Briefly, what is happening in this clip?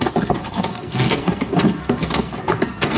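Cardboard box being closed by hand: its flaps are folded down and pressed shut, in a continuous run of scrapes, taps and knocks.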